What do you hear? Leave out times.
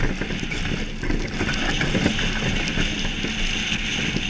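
Monotype XV iceboat's steel runners running over lake ice, a steady rough rumble and hiss, with wind buffeting the microphone.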